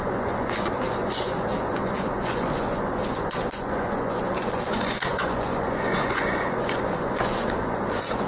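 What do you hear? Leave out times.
Tarot cards being handled: a scattering of light clicks and slides as cards are drawn from the deck and laid down.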